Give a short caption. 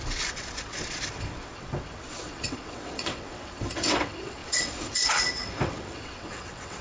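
Drawing tools being handled off the page.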